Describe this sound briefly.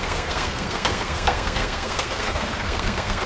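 Steady rain falling in a thunderstorm.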